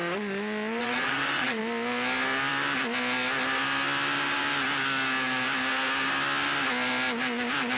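Norma M20 evo CN sports-prototype's 2-litre Honda four-cylinder engine heard onboard under full throttle. The note dips at the start, climbs steadily through the revs, then holds high, with a couple of brief dips near the end.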